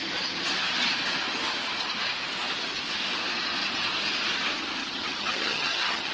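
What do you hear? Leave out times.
Freight train of covered grain hopper cars rolling past: steady wheel-on-rail noise with occasional sharp clicks of wheels over rail joints, and some wheel squeal.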